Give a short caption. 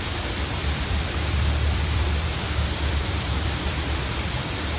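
Garden waterfall splashing down rocks into a pond: a steady, even rushing hiss.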